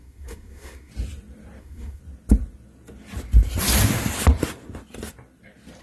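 Light clicks and knocks of handling around a 9-volt battery and the clip leads wired to a graphics-card fan, with a short scraping rustle about three and a half seconds in that ends in a sharp click.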